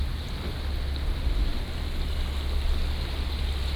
Standing on the embankment, Small village, Sound of the waves
13 October